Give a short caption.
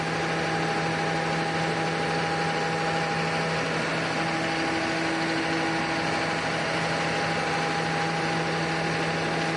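500 kVA Cummins silent diesel generator running steadily under electrical load, its output dumped into a barrel of water through three electrodes in a water load test. An even, unbroken engine hum with a strong low tone.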